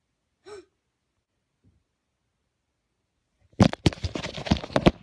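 Handling noise on a phone's microphone: a loud burst of knocks and scrapes lasting about a second and a half as the phone is moved, after a short faint blip about half a second in.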